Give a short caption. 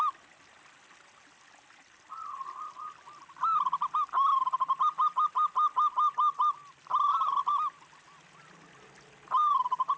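Local perkutut (zebra dove) cooing in repeated short phrases.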